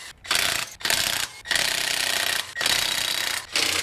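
Cordless impact wrench hammering on a wheel's lug nuts in a string of short bursts, about six, with brief pauses between them, as the nuts are broken loose to take the wheel off.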